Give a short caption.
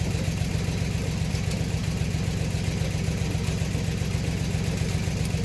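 Engine powering an antique sawmill, running steadily with an even low throb, not loading up: the saw is not in the cut.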